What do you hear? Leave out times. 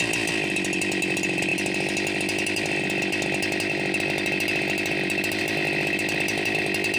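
Two-stroke chainsaw cutting along the length of a log, freehand-ripping it into planks.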